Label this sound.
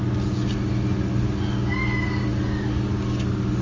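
hum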